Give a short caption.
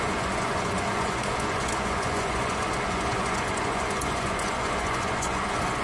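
Fish fillets sizzling steadily in a foil-lined pan under a glass lid, with scattered small pops.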